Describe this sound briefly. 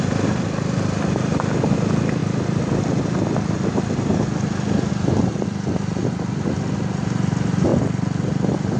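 Small motorcycle engine running steadily at low road speed, with scattered knocks and rattles.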